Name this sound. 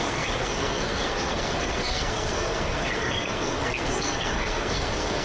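birds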